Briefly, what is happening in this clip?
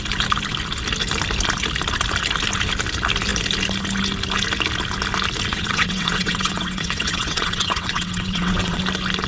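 Garden stream running steadily over stones, a continuous splashing trickle of water.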